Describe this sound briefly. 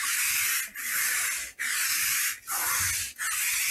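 Trading cards being handled on a tabletop.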